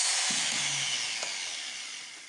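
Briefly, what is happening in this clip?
Makita GD0600 die grinder running with a steady high whine as its bit grinds into the cast aluminium starter motor end case.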